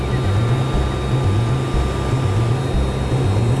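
Landing-gear warning alarm of a Duo two-seat glider sounding steadily over the rush of air in the cockpit during a fast descent. It sounds because the wheel is still retracted.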